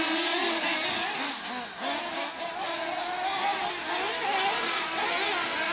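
A pack of nitro-powered 1/8-scale RC truggy engines buzzing and revving together, pitches rising and falling as the field races off the start.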